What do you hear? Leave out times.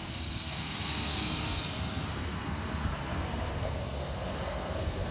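Walkera V450D03 electric RC helicopter flying at a distance: a steady high whine from its motor and rotor over a rushing hiss.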